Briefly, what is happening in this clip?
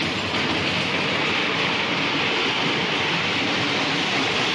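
Electric bumper car running across a metal-plated floor: a steady rolling rumble with a hiss over it.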